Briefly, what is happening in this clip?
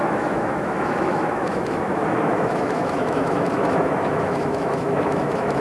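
Boeing 737-800's twin CFM56-7B turbofan engines at climb thrust as the airliner climbs away after takeoff: a steady rushing jet noise.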